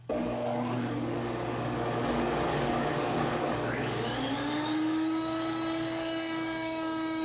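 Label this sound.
router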